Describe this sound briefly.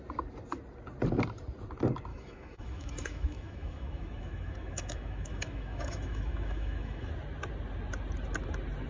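Scattered plastic clicks and knocks from handling a Bushnell trail camera: its buttons pressed, the case and its strap worked.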